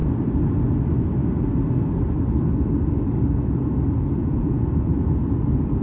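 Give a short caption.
Steady cabin noise inside a Boeing 737-8200 airliner descending on approach: an even, deep rush of airflow and engine sound heard through the fuselage, unchanging throughout, with a faint steady tone above it.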